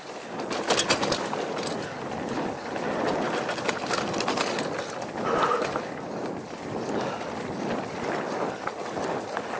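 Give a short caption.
Mountain bike (Mongoose Tyax) rolling fast over a sandy, bumpy dirt track: steady tyre crunch and the bike's rattle, heard close from a handlebar-mounted camera, with a few sharper knocks over bumps.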